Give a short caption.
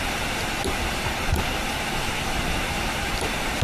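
Computer mouse and keyboard clicks at irregular intervals, some in quick pairs, over a faint steady hiss.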